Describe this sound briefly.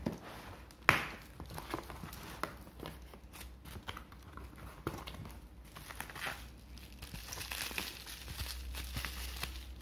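Cardboard parcel being opened by hand: a box cutter slitting the packing tape, tape tearing, and cardboard flaps and plastic-wrapped thermal label rolls crinkling and rustling as they are handled.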